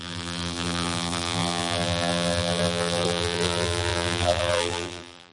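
Turbocharged diesel pulling tractor running at full throttle down the track, growing steadily louder, then its pitch drops sharply about four and a half seconds in before the sound fades out.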